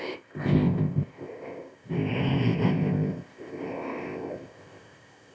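A woman's audible, heavy breathing picked up close on a headset microphone during a vinyasa flow: a run of about five breaths, the longest and loudest about two seconds in. It dies away shortly before the end.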